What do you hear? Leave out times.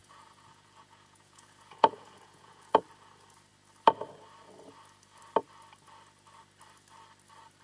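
Underwater recording: about ten sharp, irregularly spaced clicks over a faint crackle and a steady low hum.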